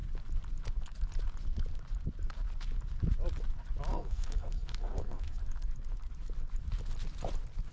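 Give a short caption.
A walking dog heard through a camera strapped to its harness: a steady run of knocks, scuffs and low rumble as the mount jostles with every stride, over the dog's footfalls.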